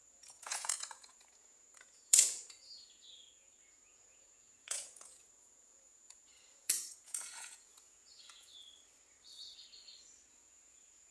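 Scissors and the pieces of a dismantled firework rocket clicking and scraping on a tile floor in several separate short knocks, the loudest about two and a half seconds in. Faint bird chirps and a steady faint high whine sit behind.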